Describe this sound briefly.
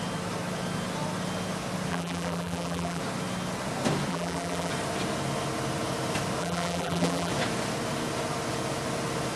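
Street ambience at a roadside crash scene.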